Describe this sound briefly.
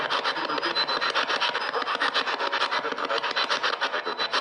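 Spirit box (S-Box) radio sweeping rapidly through stations: a loud, continuous hiss of static chopped into a fast stutter.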